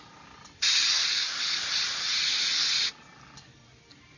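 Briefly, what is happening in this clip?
Airbrush spraying paint onto a sculpted acrylic piece.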